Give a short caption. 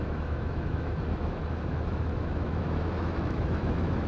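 Motorcycle on the move: engine running with heavy wind noise rumbling on the camera microphone, loud and fairly steady throughout.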